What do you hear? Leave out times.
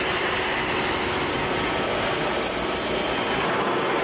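Electric pressure washer running, its motor whining steadily while the jet sprays the car's radiator and AC condenser through the front grille.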